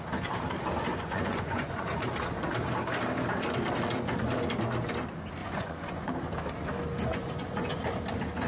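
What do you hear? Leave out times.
Diesel engine of a hydraulic crawler excavator running steadily.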